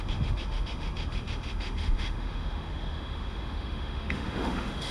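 Low wind rumble on the microphone, with a rapid, even ticking of about six a second for the first two seconds that then stops.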